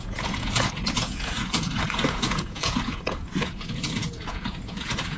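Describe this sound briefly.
Hands handling a fold-out disc package: rustling and flicking of the booklet's paper pages, with light taps and clicks on the plastic disc trays.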